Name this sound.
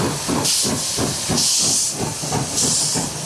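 steam locomotive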